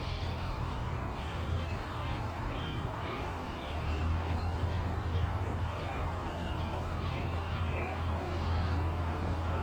Mountain blvd. Oakland - MBLVD ambience
last of the recordings from Mountain blvd.